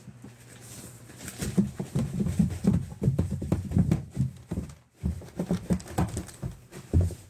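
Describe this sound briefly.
Handling noise while a package is unpacked and its contents looked over: scattered faint clicks and rustles over a steady low hum.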